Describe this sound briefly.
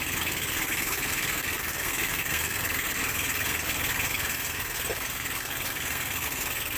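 Outrigger boat's engine running steadily under way.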